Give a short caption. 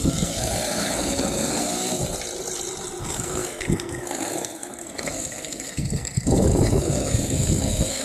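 Comer 50 two-stroke racing go-kart engine running, its revs rising in several surges as the kart accelerates and falling back between them.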